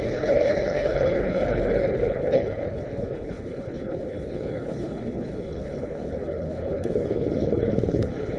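Motor vehicle running on a road, a steady rumble of engine and road noise that swells and eases a little, with a few faint clicks.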